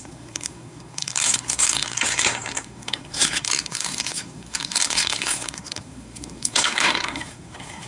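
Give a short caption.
Small plastic hardware bags crinkling in irregular bursts as bolts and washers are taken out of them, with a few sharp clicks of metal bolts and washers being set down on a pegboard.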